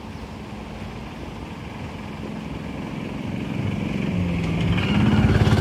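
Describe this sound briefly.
Two motor vehicles pass close by.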